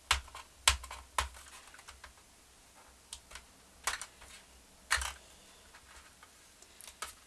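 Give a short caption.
A metal tin of coloured pencils being handled, giving scattered light clicks and knocks of tin and pencils.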